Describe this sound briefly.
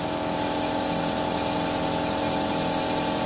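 Engine of a truck-mounted boom lift running steadily, driving the hydraulics that move the raised bucket.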